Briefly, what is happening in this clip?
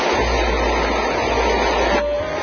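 Creek water rushing over rocks and small cascades, a steady loud wash of noise, with an uneven low rumble underneath.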